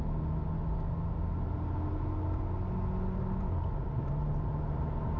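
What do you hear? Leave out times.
Volkswagen Golf GTI MK2's 8-valve four-cylinder engine pulling under acceleration, heard from inside the cabin, its pitch climbing slowly.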